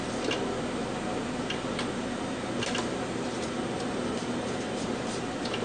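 Electric range's touch control panel: faint clicks as keys are pressed to set a 30-minute timer, and one short high key beep near the end. Under it runs a steady low hum.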